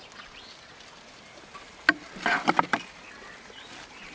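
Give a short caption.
Doner meat stack sizzling and crackling on a spit over the grill fire.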